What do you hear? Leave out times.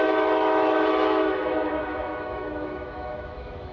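Locomotive horn sounding the grade-crossing signal: two long blasts, a short one and a final long one, over the low rumble of the approaching train.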